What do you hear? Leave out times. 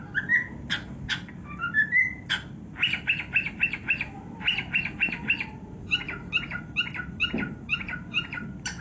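Pet cockatiel singing and chattering: runs of rapid, pulsed chirps broken up by short rising whistled notes, going on throughout.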